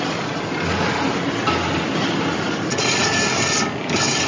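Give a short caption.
Large spoked gear blank spinning on a manual lathe while a cutting tool turns its rim: a continuous scraping, rasping sound of metal being cut.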